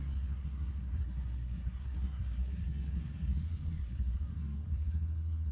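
Large commercial gas burner running under a cooking pan with a steady low rumble.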